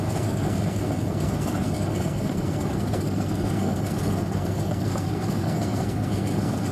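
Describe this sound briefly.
Small motorized railcart (speeder) running steadily along rail track: a constant engine hum with the wheels rolling on the rails and faint scattered ticks.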